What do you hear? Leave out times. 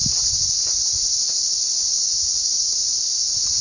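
A dense, steady chorus of summer insects shrilling high and continuous. Beneath it are soft, irregular footsteps and rustling through dry grass.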